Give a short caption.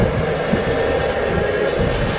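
Zero 11X electric scooter's hub motors whining as it rides, the pitch gliding up and down with speed, over wind and tyre rumble on the chest-mounted microphone.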